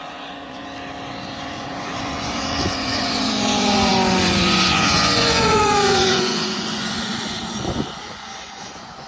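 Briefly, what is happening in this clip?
Radio-controlled model aircraft flying two low passes.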